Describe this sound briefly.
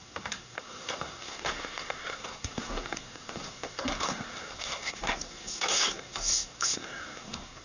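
Irregular small clicks, taps and rubbing scrapes, like handling and movement close to the microphone.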